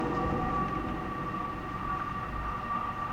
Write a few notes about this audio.
hidden sounds, contact mics on a hollow metal pole holding up the wires that power trams outside Tallinns main train station